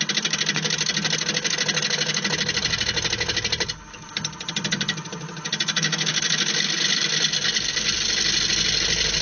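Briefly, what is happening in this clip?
Bowl gouge cutting into a dry beech bowl blank spinning on a Nova Saturn DVR lathe at about 750 RPM.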